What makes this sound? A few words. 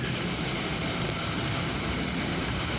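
motorcycle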